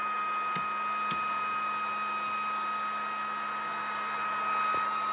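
Small electric blower of a miniature 3D-printed siren running with a steady high whine and rushing air, a few light clicks in the first second and a half and near the end. The pitch holds level and no siren wail builds: a disconnected wire has left the chopper unpowered.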